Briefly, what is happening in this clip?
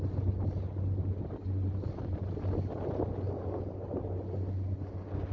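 A boat's engine droning steadily, with wind buffeting the microphone in uneven gusts.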